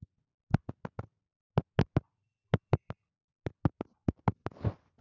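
Sharp clicks in small irregular groups, about eighteen in all, with a short crackling burst about four and a half seconds in. This is a homemade matchbox pencil-lead microphone being disturbed, its loose carbon contacts heard through the small speaker it is wired to.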